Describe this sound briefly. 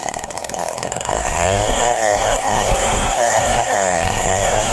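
Stihl two-stroke chainsaw running at full throttle while ripping a log lengthwise, its pitch wavering as the chain bites into the wood.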